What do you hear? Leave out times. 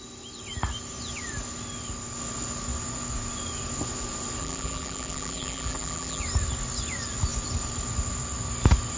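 Insects shrilling in a steady high drone.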